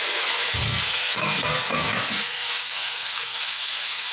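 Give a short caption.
Chopped greens sizzling as they are stir-fried in a wok, with the spatula scraping and knocking against the pan.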